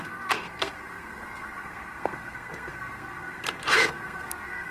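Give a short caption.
Cordless drill running steadily as it bores into a painted wooden block.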